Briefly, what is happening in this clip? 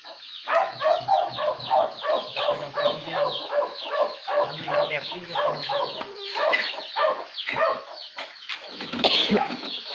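Chickens clucking.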